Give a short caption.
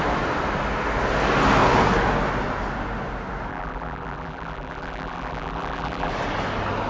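Road traffic.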